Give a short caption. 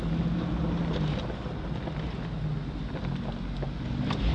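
Off-road vehicle's engine running steadily at low trail speed, heard from inside the cab, with scattered knocks and rattles as the vehicle bumps along a rough dirt trail.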